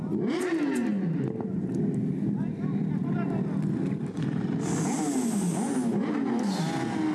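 Sport motorcycle engines revving, the pitch climbing and falling again and again as the throttle is blipped. A hissing noise joins in for about a second just past the middle and again briefly near the end.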